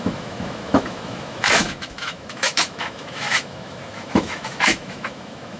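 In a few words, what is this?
wood knocking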